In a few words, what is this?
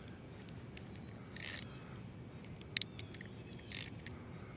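fishing reel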